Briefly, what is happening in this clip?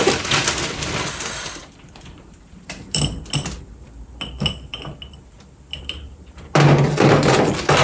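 Vodka pouring from a Smirnoff bottle into a tall glass with lemon slices, the pitch of the pour rising as the glass fills.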